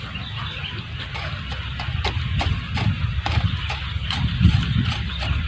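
Wangkil, a small traditional hand weeding hoe, scraping and chopping into dry soil and weeds between rice plants: a faint run of irregular clicks and scrapes.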